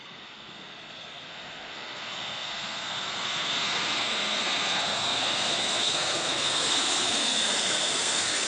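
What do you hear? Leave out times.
Airbus A400M Atlas's four TP400 turboprops on a low landing approach.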